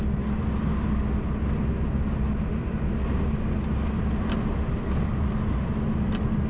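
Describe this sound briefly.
MAN TGX truck's diesel engine and road noise heard from inside the cab while driving, a steady low drone that holds without changing.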